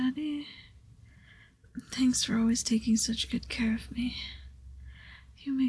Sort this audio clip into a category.
Speech > Solo speech